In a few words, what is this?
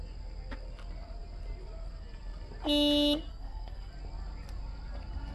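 car horn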